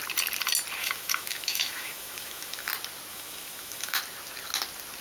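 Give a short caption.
Ragdoll cat eating dry kibble from a stainless steel bowl: irregular crisp crunches as it bites and chews.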